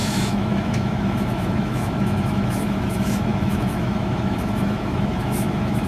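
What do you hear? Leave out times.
Wooden pencil writing on a paper notepad: short, faint scratchy strokes coming and going, over a steady low room hum.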